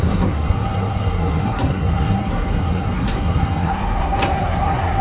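A car failing to crank on a drained battery: no engine turning over, only a couple of faint clicks and, from about four seconds in, a steady tone, over a low steady rumble.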